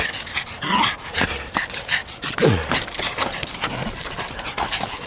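Jack Russell terrier panting and snuffling as he pushes a soccer ball with his nose, among frequent quick taps and scuffs. One short falling whine just over halfway through.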